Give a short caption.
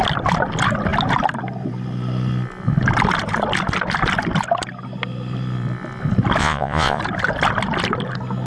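Scuba diver breathing underwater through a regulator.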